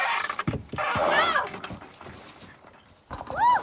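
A young child's wordless squeals, each rising then falling in pitch, twice, while swinging, with wind rushing over the phone's microphone in the first second or so and a few light handling knocks.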